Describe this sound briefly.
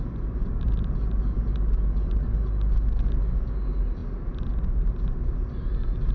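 A car driving, heard from inside the cabin through a dashcam's built-in microphone: a steady low rumble of engine and road noise.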